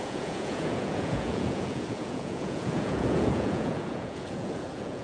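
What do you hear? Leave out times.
Ocean surf.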